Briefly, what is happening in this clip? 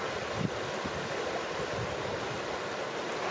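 Shallow rocky creek rushing over stones in small rapids.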